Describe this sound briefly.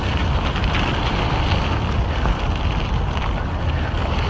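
Wind rushing over the camera microphone while riding a bicycle, a steady low rumble with tyre hiss underneath and a few faint ticks.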